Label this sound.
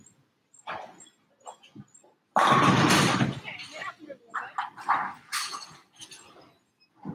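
bowling pins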